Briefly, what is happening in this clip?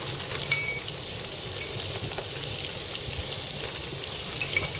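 Shrimp sizzling steadily in hot olive oil in a stainless-steel frying pan.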